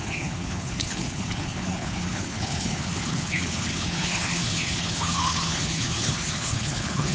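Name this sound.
ambient noise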